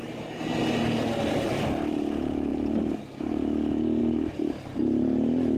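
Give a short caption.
Honda XL250's single-cylinder four-stroke engine running under load as the bike is ridden.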